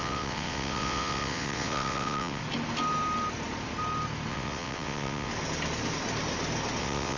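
Truck engine running steadily with a reversing alarm beeping about once a second; the beeps stop about three and a half seconds in while the engine runs on.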